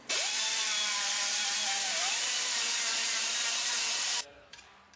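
Die grinder with a wire wheel brush, starting abruptly and spinning up to a steady hissing whine as it scrubs an old metal flange gasket clean. The whine dips briefly about two seconds in, then the tool cuts off after about four seconds.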